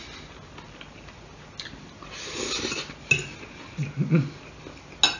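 A metal fork scraping and clinking on a plate of noodles, with a couple of sharp clinks in the second half.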